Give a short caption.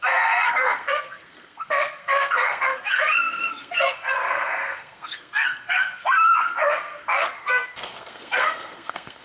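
A pack of hunting hounds giving tongue as they run a trail.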